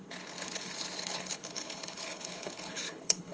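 A 200-step stepper motor, driven by an L298N H-bridge motor shield and turning a plastic gear, runs with a steady hum and a rattling buzz; it rattles because no pulley is fitted. It drops away for about half a second near the start, then runs again in the other direction. There is one sharp click about three seconds in.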